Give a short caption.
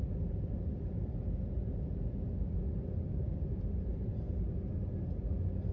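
Cabin noise of a Spirit Airlines Airbus jet on its takeoff roll and climb-out: a steady, loud rumble of the jet engines at takeoff thrust, with a few faint steady hums running through it.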